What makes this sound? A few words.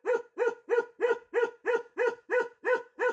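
dog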